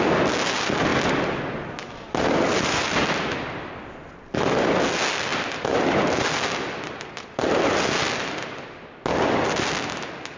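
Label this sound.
fireworks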